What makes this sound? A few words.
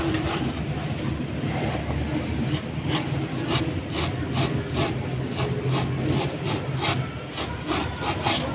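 pencil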